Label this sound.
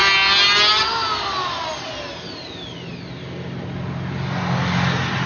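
electric planer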